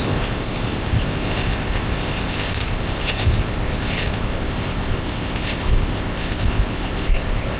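Footsteps crunching and rustling through dry, matted grass and stubble in irregular crackles, with a few faint short high chirps.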